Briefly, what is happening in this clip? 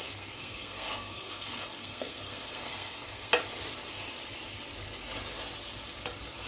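Masala-coated meat frying and sizzling in a metal pot with a steady hiss and scattered sharp pops and ticks.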